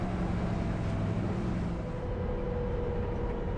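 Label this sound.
race car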